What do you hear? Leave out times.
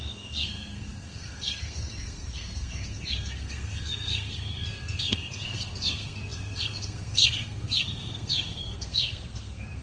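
Bird chirping repeatedly.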